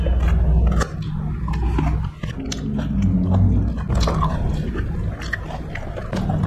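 Close-miked eating: biting and chewing mouthfuls, with crunchy bites into a raw green chilli near the start and many wet mouth clicks and smacks throughout.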